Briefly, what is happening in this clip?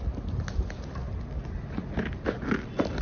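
Plastic courier parcel wrapping crinkling and tearing as it is cut and ripped open by hand, with many sharp crackles throughout.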